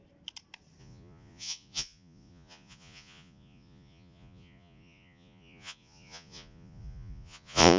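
A few sharp clicks as a 9mm Zigana pistol is handled and readied, then a single 9mm pistol shot about seven and a half seconds in, its report ringing briefly off the walls.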